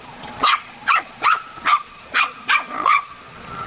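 An eight-week-old Patterdale terrier puppy barking: seven short, high-pitched barks about two a second, stopping about three seconds in.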